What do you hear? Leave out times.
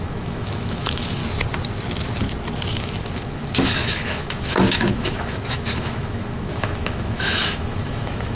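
Hands handling a helmet communicator speaker and its foam cheek pad: scattered rustles, scrapes and clicks.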